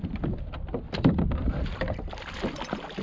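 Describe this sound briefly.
Irregular knocks and bumps on a plastic fishing kayak.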